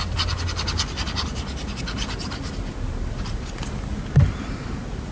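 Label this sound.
paper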